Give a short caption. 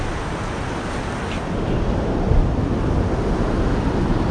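Rushing mountain river pouring over rocks, a steady noise of water, with wind rumbling on the microphone.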